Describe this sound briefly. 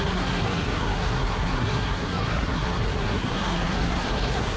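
Steady low rumble with a hiss over it: outdoor background noise, with no distinct event standing out.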